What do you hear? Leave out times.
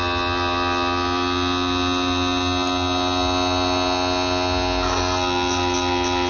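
Johnson/Evinrude power trim and tilt pump's electric motor running steadily, driving the hydraulic ram out.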